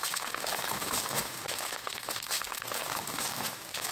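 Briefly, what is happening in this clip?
Steps of a dog and a person crunching and clicking over a gravel shore and asphalt, a dense, irregular patter of small impacts.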